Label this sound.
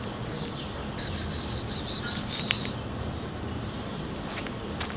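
bird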